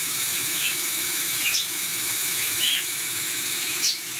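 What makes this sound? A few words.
toy robot motor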